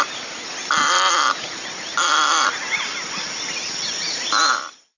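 Egret calling: four short calls, each about half a second long and spaced a little over a second apart, with fainter chirps of other birds between them. The calls stop about four and a half seconds in.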